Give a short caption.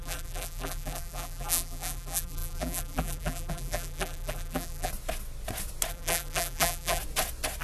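Small paintbrush dabbing and stroking wet paint on paper, very close to the microphone.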